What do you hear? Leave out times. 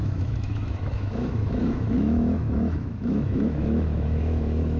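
KXD 200 cc ATV engine heard from a camera mounted on the quad, revving up and down as it is driven over rough ground.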